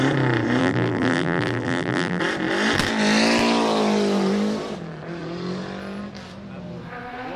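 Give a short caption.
Lancia Delta HF Integrale rally car's turbocharged four-cylinder engine revved over and over while standing.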